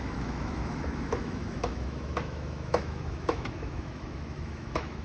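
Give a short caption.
A few clicks inside a parked car.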